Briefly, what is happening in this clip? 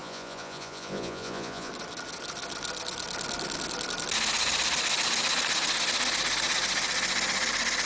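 Clear plastic two-cylinder model air engine running on compressed air, a rapid, even mechanical chatter of its cylinders and exhaust puffs. It grows gradually louder.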